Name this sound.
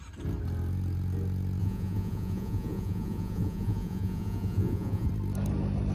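motorcycle engine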